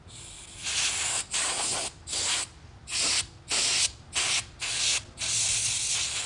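Airbrush spraying paint in a series of short hissing bursts, about nine in all, the last one longer, to touch up the colour on a freeze-dried cat's nose.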